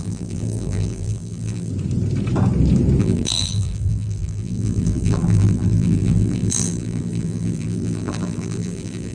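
Whole boiled eggs being set into thick masala in a frying pan, over a low steady rumble of the cooking. Twice, about three and a half and six and a half seconds in, a metal spoon clinks sharply against the pan.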